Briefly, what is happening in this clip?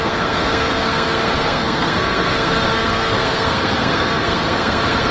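Motor and propeller of an FPV model airplane, heard from its onboard camera: a steady whine over a rush of air.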